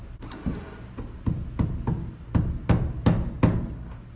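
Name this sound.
hammer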